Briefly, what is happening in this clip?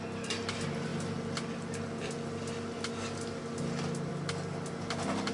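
Battered bajji deep-frying in hot oil, the oil crackling with many sharp clicks, and a steel wire skimmer clinking against the pan as the fritters are turned and lifted out.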